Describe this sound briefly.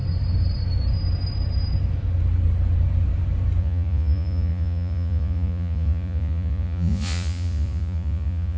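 Double-decker bus engine rumbling low, heard from inside the bus as it slows and stands idling.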